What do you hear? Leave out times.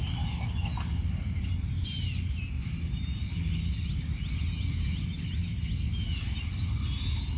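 Chickens.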